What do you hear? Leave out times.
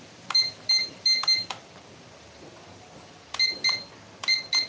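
Toy quadcopter drone remote controllers beeping as their buttons are pressed: short high beeps, sometimes single and sometimes in quick runs of two to four.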